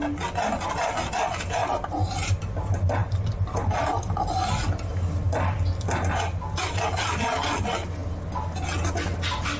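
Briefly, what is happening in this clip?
Perforated steel spoon scraping and stirring a thick masala in a steel kadai: repeated, irregular rasping strokes against the pan, over a low steady hum.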